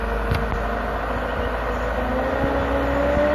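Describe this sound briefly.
Loaded sugarcane truck's engine pulling as the truck approaches.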